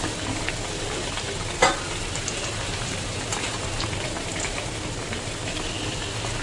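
Kachoris deep-frying slowly in hot oil in a steel pan: a faint, steady sizzle with scattered small crackles, and one sharp click about one and a half seconds in.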